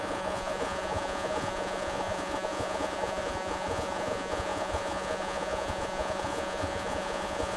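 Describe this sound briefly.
Steady cockpit noise of a Boeing 737 Classic full flight simulator: the simulated engine and airflow sound running at a constant pitch with a few held tones.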